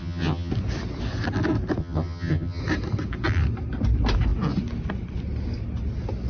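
Low rumble with scattered light clicks and taps and one louder thump about three and a half seconds in: handling noise from a hand-held phone camera.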